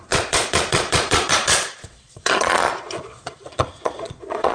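Rapid run of about ten sharp hammer taps on a chisel, driving the end bell of an old condenser fan motor off its steel case. About two and a half seconds in comes a longer metallic scraping clatter, then a few lighter knocks as the end bell comes loose.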